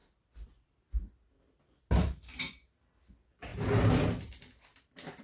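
A stainless steel pot being set down on a glass-ceramic electric cooktop: two sharp metal knocks about two seconds in, then a longer clattering scrape of the pot settling on the glass.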